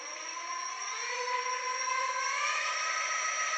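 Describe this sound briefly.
Planetary-geared 36 V 500 W e-bike hub motor spinning up under throttle, running free in the stand.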